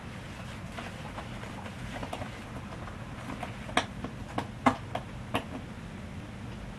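Battery-powered Catch Me If You Can 2 cat toy running, its wand moving under the fabric skirt. A few faint ticks, then about six sharp clicks between three and a half and five and a half seconds in.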